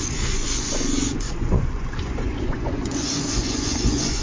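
Boat engine running steadily: a low rumble under a steady hiss of wind and water.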